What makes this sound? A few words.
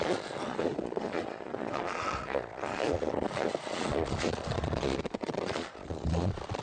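footsteps in snow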